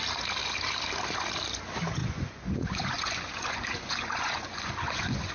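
Water poured into a metal bowl of raw chicken pieces, splashing for about two seconds; then hands washing the chicken in the water, with small splashes.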